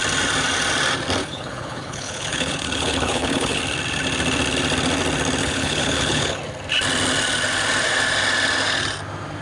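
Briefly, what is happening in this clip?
Wood lathe turning palm wood.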